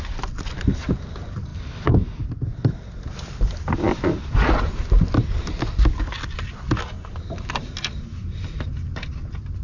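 Irregular knocks and thumps as a largemouth bass is handled on a bass boat's carpeted deck and laid on a plastic measuring board, with one sharp knock about two seconds in and a busier run of knocks in the middle.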